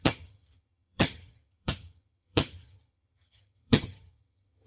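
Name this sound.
bamboo tamper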